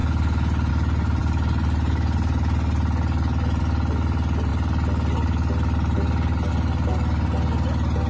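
Engine of a motorized outrigger boat running steadily while under way, an even low hum with no change in speed.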